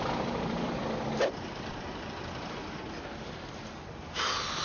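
Truck diesel engine idling, with one sharp bang about one and a half seconds in and a short hiss near the end.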